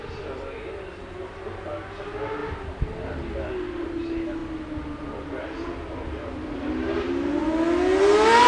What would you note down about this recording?
bob smith spring cup ... 600cc heat 1 race ... dpa 4060s to MixPre3 ...